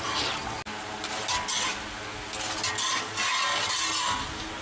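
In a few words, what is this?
deep frying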